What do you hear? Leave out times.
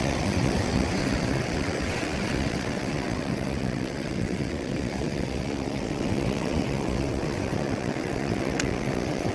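Steady wash of ocean surf breaking along a beach, mixed with wind on the microphone.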